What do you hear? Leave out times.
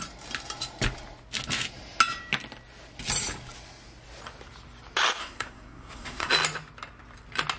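Ryobi reciprocating saw cutting the cast bronze gates and runner bars off a sand-cast plaque.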